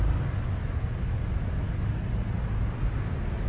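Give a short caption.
Motorcycle taxi riding through city traffic, heard from the pillion seat: a steady low rumble of engine and road noise.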